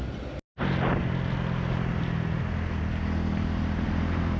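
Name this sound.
vehicle engine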